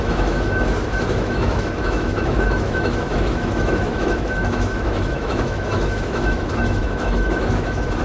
Funicular, Fribourg - Funicular in Fribourg: going down from the rear platform (opened)
Going down at the rear of the funicular of Fribourg, recording from the rear platform.
Recorded with a MS Setup Schoeps CCM41 + CCM8 in a Cinela Pianissimo Windscreen
on a Sound Devices 633
Recorded during the Belluard Festival in Fribourg
Fribourg, Switzerland, 29 June 2018